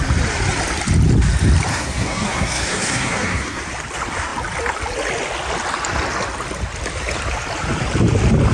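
Small Lake Erie waves washing steadily on a sandy beach, with wind gusting on the microphone about a second in and again near the end.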